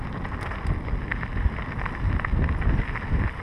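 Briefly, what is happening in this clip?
Wind buffeting the microphone over the rolling noise of a Scott Scale 970 hardtail mountain bike's tyres on a dirt road, with scattered small clicks and rattles from the bike.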